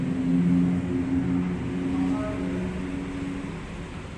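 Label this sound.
machine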